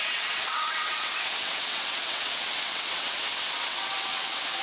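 Waterfall pouring down a rock face: a steady rushing hiss of falling water.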